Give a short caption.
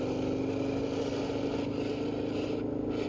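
Harley-Davidson Springer Softail V-twin engine running while under way, with wind rushing over the microphone.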